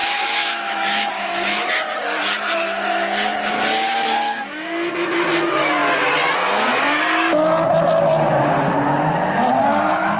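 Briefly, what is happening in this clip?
Drift cars, a Nissan 350Z and a Nissan S-chassis, running hard in tandem, engines revving up and down over and over as the throttle is worked through the slides.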